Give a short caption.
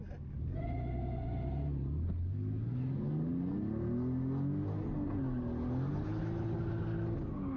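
Twin-turbo 2JZ inline-six in a Nissan 240SX S13 drift car, heard from inside the cabin, revving up and down over and over as the car is driven through a drift run, with tyres squealing on the slides.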